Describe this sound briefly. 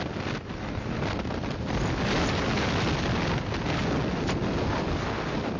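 Steady rush of wind buffeting the microphone on a moving 50cc moped, with the moped's engine running beneath it.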